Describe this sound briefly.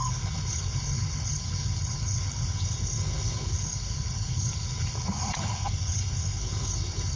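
Steady high-pitched insect chorus, pulsing evenly, over a low constant rumble.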